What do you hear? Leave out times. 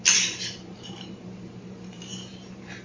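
Metal spoon scraping and clinking against a small ceramic bowl in a series of short, separate strokes, as bacon pieces are spooned out, with a faint steady hum underneath.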